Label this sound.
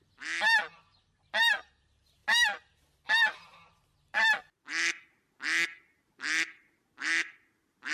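waterfowl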